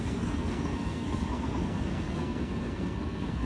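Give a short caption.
CSX freight train's hopper, gondola and coil cars rolling past close by: a steady loud rumble of steel wheels on rail.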